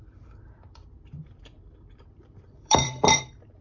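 Two quick clinks of a metal utensil against a ceramic bowl near the end, a third of a second apart.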